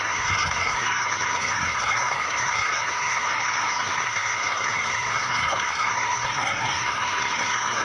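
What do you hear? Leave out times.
A steady engine-like running drone with several fixed tones over a low rumble, as for a tractor at idle.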